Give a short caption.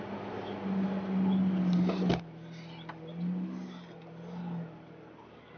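A Jeep crawling over a rocky trail.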